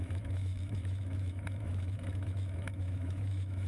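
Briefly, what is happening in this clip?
Loud, steady low rumble of wind and road vibration picked up by a seat-post-mounted GoPro Hero 2 on a moving bicycle.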